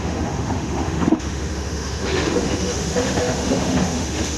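Heavy diesel machinery running steadily with a low, even rumble. A sharp click about a second in marks a change to another idling diesel, which grows louder from about two seconds in.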